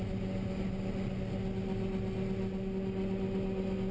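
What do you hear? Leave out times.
John Deere 9770 combine running under harvesting load, heard from inside its cab: a steady machine drone with a strong hum.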